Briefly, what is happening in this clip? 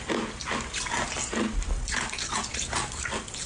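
Person biting into and chewing a large block of hard clear ice.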